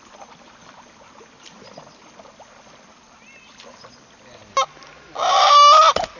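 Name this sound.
chicken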